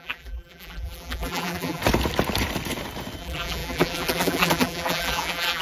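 Rustling and knocking of a pet stroller being handled close to the microphone, mixed with footsteps on gravelly dirt. It starts about one and a half seconds in.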